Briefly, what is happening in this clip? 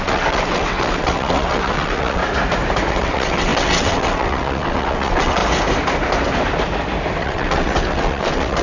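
Passenger cars of the steam-hauled American Freedom Train rolling steadily along the track, a continuous rumble with dense clicking of wheels over rail joints, heard from an LP record.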